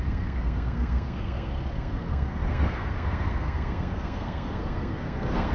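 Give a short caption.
Wind rumbling over a handlebar-mounted action camera's microphone while a bicycle is ridden, with road traffic passing along the street.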